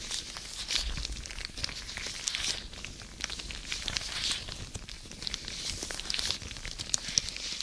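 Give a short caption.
Rubber gloves on moving hands, rubbing and crinkling close to a binaural microphone: a soft, continuous rustle dotted with many small crackles.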